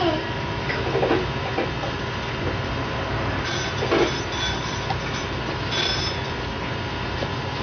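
Steady hum and hiss, with a small child's high squeal trailing off in pitch at the very start and a few faint brief knocks after it.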